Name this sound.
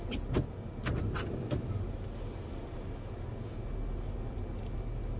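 truck engine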